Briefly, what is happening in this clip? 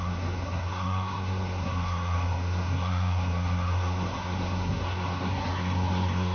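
BD65 crawler bulldozer's diesel engine running steadily under load as it pushes earth, a low, constant drone.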